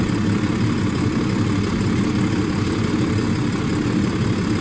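Peterbilt side-loading garbage truck's diesel engine idling with a steady rumble.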